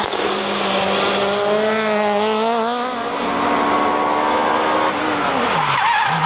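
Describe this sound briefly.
Renault Clio RS rally cars' four-cylinder engines revving hard, the pitch climbing under acceleration and falling sharply on lifts and downshifts, several times over as cars pass one after another, with some tyre squeal in the corners.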